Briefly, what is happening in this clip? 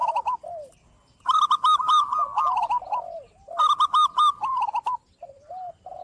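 Zebra doves (perkutut) cooing, one rolling, bubbling phrase after another with short pauses between, the calls overlapping in places.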